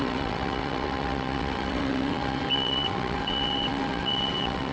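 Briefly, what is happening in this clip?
Claas Lexion combine harvester running while it cuts and threshes wheat, a steady heavy roar.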